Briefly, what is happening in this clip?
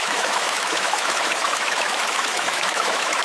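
Small rocky forest stream flowing, a steady, even rush of running water.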